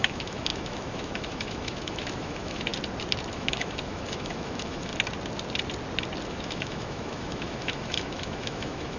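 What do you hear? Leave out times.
Underwater crackle of snapping shrimp on a rocky reef.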